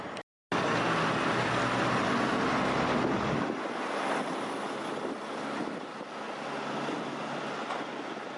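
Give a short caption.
Heavy truck's diesel engine running loudly.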